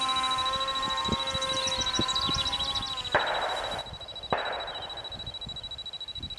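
RC plane's motor whining in flight, its pitch steady and then dipping slightly about two and a half seconds in, over a high steady whine. Two sharp knocks come midway.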